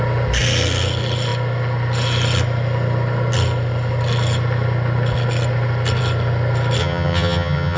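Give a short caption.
Bench grinder motor running with a steady hum while a homemade dressing tool is worked back and forth across the grinding wheel, dressing its face. The scrape against the wheel comes and goes in hissing rasps and ticks.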